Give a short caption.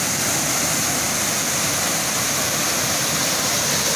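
Waterfall pouring over rock ledges and splashing into a pool below: a steady, unbroken rush of water.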